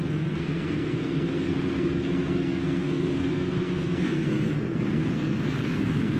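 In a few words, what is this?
motorcycles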